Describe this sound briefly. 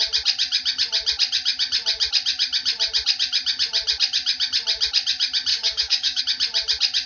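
Sparrow-type chattering, the long 'nyerecet' rattle of Eurasian tree sparrow calls used to tutor young long-tailed shrikes: very rapid, high and continuous.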